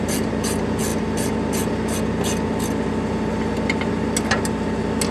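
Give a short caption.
An engine idling steadily.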